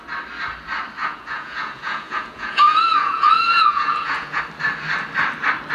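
Sound-fitted Hornby 2P model steam locomotive running, its DCC sound chuffing steadily at about four beats a second. Two short whistle blasts come about two and a half seconds in.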